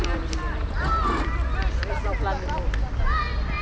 playgound in public park in the afternoon
kids and parents
soundmap nrw: social ambiences/ listen to the people in & outdoor topographic field recordings